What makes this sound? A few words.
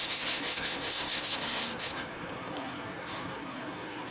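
sandpaper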